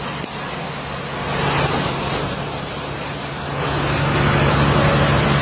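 Heavy truck engine running steadily, a low even hum, with street traffic noise; it grows louder about three and a half seconds in.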